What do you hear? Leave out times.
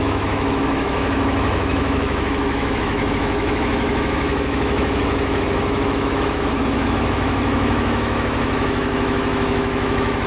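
Single-cylinder diesel engine of a generator set running steadily, with an even low pulse from its firing strokes.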